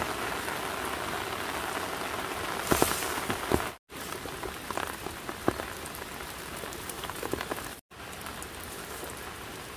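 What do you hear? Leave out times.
Light rain falling in a steady patter.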